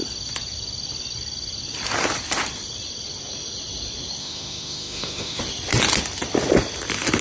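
Night insects chirring steadily, with someone moving through dry undergrowth: a brief brush of leaves about two seconds in, then loud crackling and rustling of stems and leaf litter near the end.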